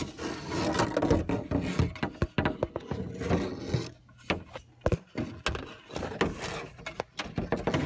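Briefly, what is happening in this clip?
A phone and a plastic cup on a string knocking, scraping and rubbing against the wooden sides of a narrow wall cavity, in an irregular run of clicks and scrapes with a couple of brief pauses.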